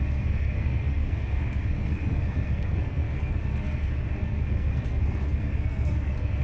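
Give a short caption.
Steady low rumble of a road vehicle driving, heard from inside the cabin, with a few faint clicks.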